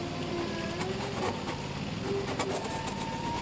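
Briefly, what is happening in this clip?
A tractor engine runs steadily in the background while a cardboard box is pulled open, its flaps scraping and rustling with scattered clicks.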